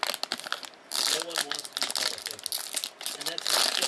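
Foil trading-card pack wrapper crinkling as it is handled and tossed onto a pile of empty wrappers, in short bursts at the start, just past half a second in, and near the end.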